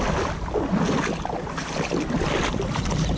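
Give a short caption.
Legs wading through shallow water: irregular sloshing and splashing steps.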